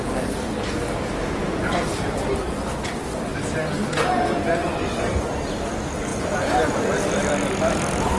Rue de la Boulangerie, Saint-Denis, France - Intersection of R. du Jambon + R. de la Boulangerie
This recording is one of a series of recording, mapping the changing soundscape around St Denis (Recorded with the on-board microphones of a Tascam DR-40).
25 May, 11:55